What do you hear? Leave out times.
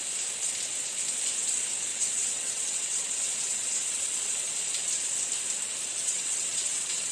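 Heavy rain falling steadily: a dense, even hiss of countless drops with fine pattering, unchanging throughout.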